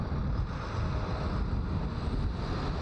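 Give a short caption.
Aircraft engine noise: a steady low rumble.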